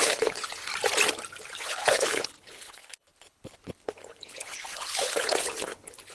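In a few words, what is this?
water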